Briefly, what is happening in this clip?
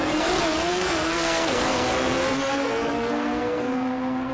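Turbocharged SR20-engined Nissan S15 drag car launching down the strip at full throttle beside another car.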